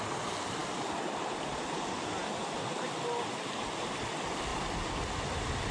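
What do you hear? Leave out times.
Shallow mountain stream rushing steadily over rocks through a small riffle.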